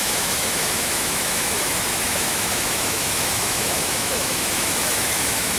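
Iguazu Falls at close range: a steady, even rush of heavy falling water.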